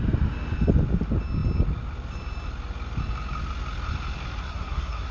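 Forklift reversing alarm beeping about once a second, stopping about two and a half seconds in, over vehicle engine noise and a low rumble.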